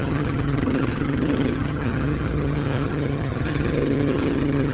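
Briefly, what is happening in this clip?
Big single-cylinder dual-sport motorcycle engine running under way on a dirt forest road, its pitch rising and falling with the throttle.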